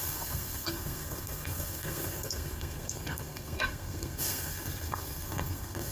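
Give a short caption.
Battered perilla leaf deep-frying in hot oil: a steady sizzle with many sharp crackling pops as the batter puffs.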